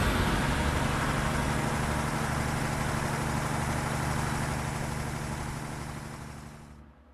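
Low, steady drone of a bus engine as the bus drives past, fading out about seven seconds in.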